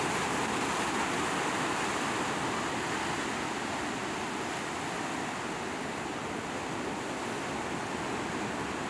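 Ocean surf washing and foaming through rocky tide pools: a steady rush of moving water that cuts in suddenly just after the start, loudest at first and then settling a little.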